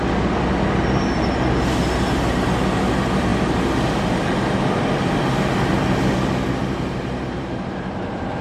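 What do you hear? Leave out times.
GE CC206 diesel-electric locomotive running past with its train of coaches: a steady diesel engine drone over the rumble of wheels on rail.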